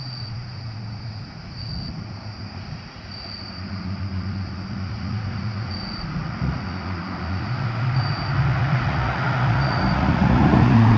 Soundscapes > Urban
Cars and crickets
This was recorded with an iPhone 14 Pro The sounds of the main street I live on. Cars rush by while the crickets chirp. Awesome
crickets, field-recording, nature, noise